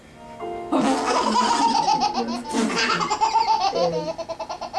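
Baby belly-laughing in long strings of quick, rapid ha-ha pulses, starting about a second in after a short quiet spell.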